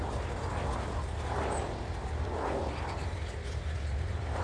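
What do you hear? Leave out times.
Freight cars of a mixed manifest train rolling past: a steady low rumble of steel wheels on rail.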